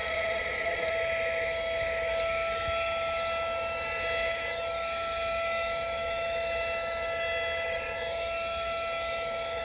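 JOMO Living handheld cordless vacuum cleaner running at a steady speed: a high motor whine over the hiss of air drawn in through its nozzle as it works over a car's floor mat.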